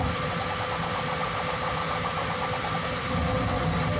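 Bambu Lab X1C 3D printer printing in ludicrous speed mode: a steady mechanical hum with a fast, even rattle of about ten ticks a second from the print head's rapid moves. There are louder low surges at the start and again near the end.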